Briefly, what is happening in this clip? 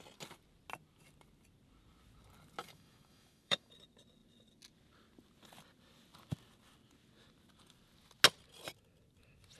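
Kitchen preparation sounds: scattered clicks and knocks of cookware and utensils.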